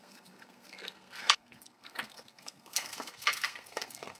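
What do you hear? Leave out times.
Irregular clinks, knocks and rustles of hard objects being handled, such as pots and potting materials.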